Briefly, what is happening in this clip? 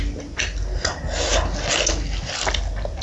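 Close-miked mouth sounds of a person eating by hand: chewing and crunching handfuls of rice and fried food, with many quick, sharp crackles.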